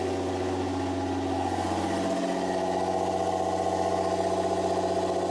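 Nissan GT-R R35's twin-turbo V6 idling steadily through an Armytrix aftermarket exhaust, just after a cold start.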